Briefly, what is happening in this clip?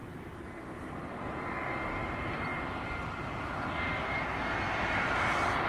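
Airbus A320's twin CFM56 turbofan engines on landing approach, passing low overhead.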